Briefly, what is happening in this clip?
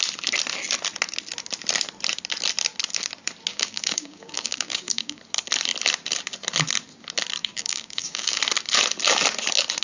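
Foil Magic: The Gathering booster-pack wrapper crinkling and crackling in the hands as it is worked and pulled open, a dense, irregular run of crackles.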